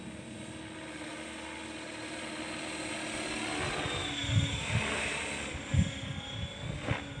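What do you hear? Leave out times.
Model helicopter flying overhead: a high, wavering whine that swells and fades as it passes back and forth.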